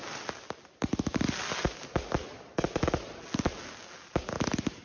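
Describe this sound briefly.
Consumer firework cakes firing from the ground in a rapid, dense barrage of launch thumps, bangs and crackle.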